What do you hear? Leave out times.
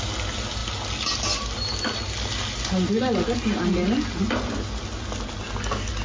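Beaten egg with chopped onion frying in a small cast-iron pan on a gas burner: a steady sizzle, with a few light clicks.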